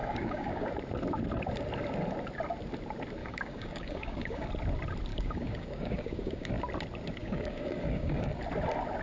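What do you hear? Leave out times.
Muffled water swirling and gurgling, heard through a camera held underwater while snorkeling, with scattered faint clicks.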